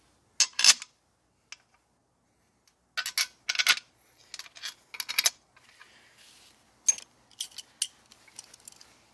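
Steel bolts clinking together in a hand and against the aluminium transmission case as they are picked out and set into the bolt holes. The clinks come in short rattling clusters, several times, with quiet gaps between them.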